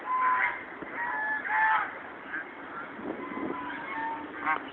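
Waterfowl calling: a string of short honking calls from several birds, some overlapping, with the loudest near the middle and near the end.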